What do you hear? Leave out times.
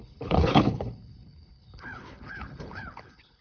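Phone handling noise.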